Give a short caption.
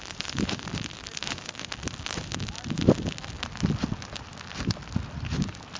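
Dry grass and brush burning with a dense crackle while a fire hose sprays water onto the flames, hissing and pattering on the vegetation.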